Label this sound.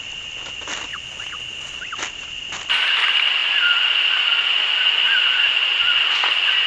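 great curassow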